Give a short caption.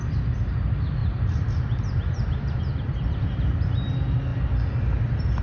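Steady idle of a 1996 Honda Civic SiR's B16A four-cylinder VTEC engine, with birds chirping faintly.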